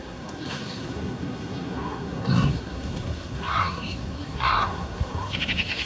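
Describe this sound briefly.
Winter forest with European bison moving through snow.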